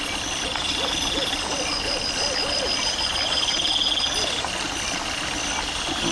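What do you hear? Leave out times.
Night insects chirping in chorus.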